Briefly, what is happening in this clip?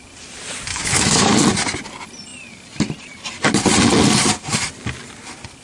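Camera handling noise.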